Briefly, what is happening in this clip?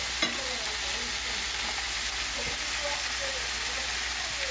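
Raw pork belly slices sizzling steadily in a hot frying pan.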